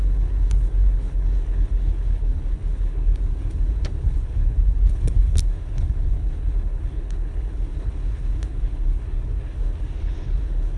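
Steady low road rumble heard from inside a moving car, with a few short sharp clicks, the loudest about halfway through.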